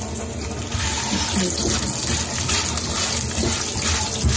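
Semolina vermicelli sizzling as it fries in oil in a kadhai, a steady sizzle that grows a little louder about a second in. A spatula stirs through it near the end, with a short low thump just before the end.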